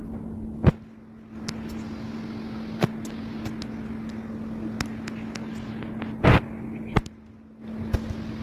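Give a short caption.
Sharp taps of a finger or stylus on a phone's touchscreen while drawing, about nine of them, irregularly spaced, over a steady low hum and hiss of background noise.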